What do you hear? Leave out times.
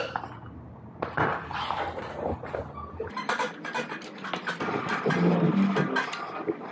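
Hand tools and small metal parts clinking and clicking, with scattered knocks and handling noise, during work on an e-bike motor's mounting and wiring.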